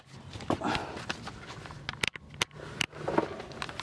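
Camera handling noise: scattered sharp clicks and knocks with rubbing and shuffling as the handheld camera is carried down and under the car.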